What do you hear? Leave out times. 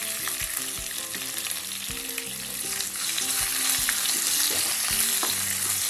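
Tempering frying in hot oil in a non-stick kadai: curry leaves, dried red chillies and coriander leaves sizzling with mustard seeds, urad dal and cumin, stirred with a wooden spatula that scrapes and taps the pan.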